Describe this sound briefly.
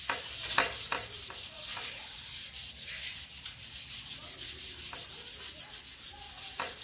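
Hand wet-sanding of a steel skid plate with soapy water: sandpaper rubbed over the wet metal in quick back-and-forth strokes.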